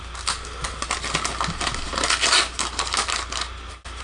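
Wax-paper wrapper of a 1986 Donruss baseball card pack crinkling and tearing as it is opened by hand, a run of dense crackles that is busiest in the middle.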